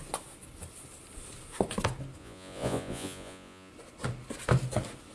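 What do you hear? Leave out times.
Cats playing in and against a cardboard box: irregular light taps, scuffs and soft thumps on the cardboard, in uneven clusters with short pauses.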